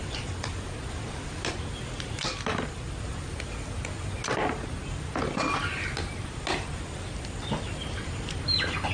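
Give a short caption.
A large knife chopping through raw cassava (tapioca) roots, cutting them into chunks over a woven bamboo tray: about a dozen sharp chops at uneven intervals, some in quick pairs.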